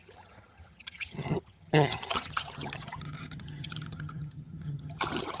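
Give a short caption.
Hooked chub thrashing at the water's surface on a spinning line.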